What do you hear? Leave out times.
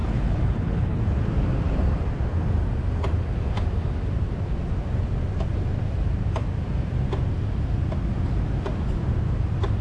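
Yamaha Grand Filano Hybrid scooter ridden slowly in traffic: a steady low rumble of the scooter and wind on the microphone.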